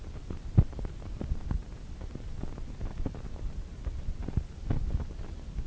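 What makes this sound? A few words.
thumps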